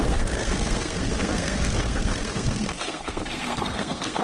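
Mountain bike running over wet roots and rocks on a descent: tyre rumble and the rattle of the bike, easing off about three seconds in, with one sharp knock near the end.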